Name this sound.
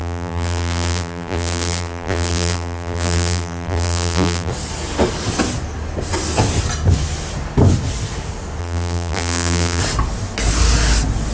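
card scraper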